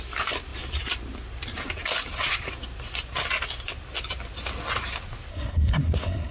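Thin Bible-paper pages being thumbed and flipped by hand: a run of soft, brief rustles and flicks, with a low bump a little past five and a half seconds in.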